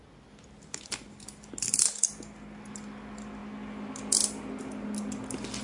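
Light clicks and a few short scratchy rustles from handling a cardboard shipping box and a tool at its label, over a faint steady hum.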